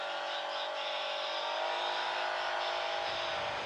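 CFMOTO CForce 1000 ATV's V-twin engine, fitted with an aftermarket exhaust, accelerating hard from near standstill. With its CVT the engine note rises a little and then holds at a fairly steady pitch while road speed climbs, and a low rumble builds in the second half.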